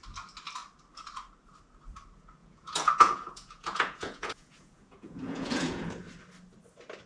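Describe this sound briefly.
Kitchen clatter of drawers and utensils being handled.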